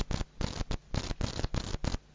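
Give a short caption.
Hiss and mains hum from the microphone and sound system.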